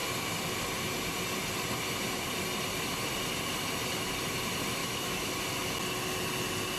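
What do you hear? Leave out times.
Steady cockpit noise inside a Tornado GR4 on approach with its landing gear down: the rush of airflow and the run of its twin RB199 turbofans, with a steady whine that shifts slightly in pitch a few times.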